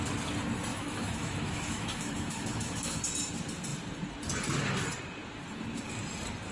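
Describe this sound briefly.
Automatic chain link fence machine running as it weaves wire mesh.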